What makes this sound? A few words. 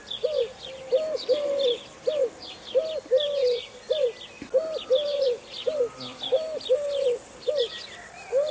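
sparrow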